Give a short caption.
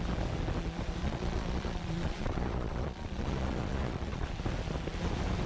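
Multicopter drone's electric motors and propellers humming steadily, the pitch wavering as the craft holds and shifts position, with wind buffeting the microphone.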